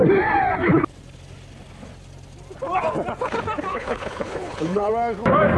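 People's voices shouting and exclaiming, broken by a sudden drop to low background noise from about a half to two and a half seconds in; voices come back and rise into a high, drawn-out cry near the end.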